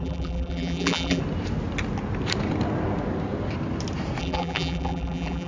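Small metallic clicks and taps of a screwdriver and pick working a cotter pin out of a boat transmission's shift cable linkage, the sharpest click about half a second in and a few lighter ones later, over a steady low background hum.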